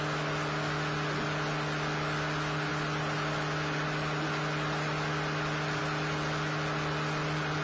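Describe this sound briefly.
Upright vacuum cleaner running steadily: a loud, even motor hum at one constant pitch.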